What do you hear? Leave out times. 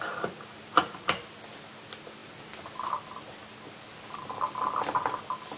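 Clicks and light knocks of metal and china as a portafilter is fitted into a Krups home espresso machine and the cup is handled beneath it, with a short rattling scrape later on, which fits the portafilter being twisted into the group head. The pump is not running.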